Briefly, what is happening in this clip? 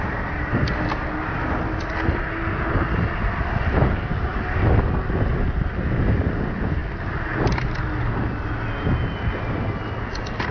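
Steady rush of wind and tyre noise from riding an electric mountain bike on a paved path, with a few sharp clicks and rattles from the bike.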